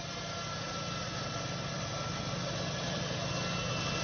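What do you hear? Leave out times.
Tow-behind flail mower with an 18 hp Briggs & Stratton V-twin engine running steadily while it cuts tall grass, with a steady high whine over the low engine rumble.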